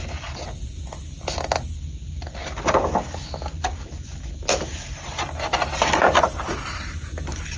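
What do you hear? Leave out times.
Pages of a coloring book being turned one after another: repeated paper swishes and rustles as hands brush over and flip the pages.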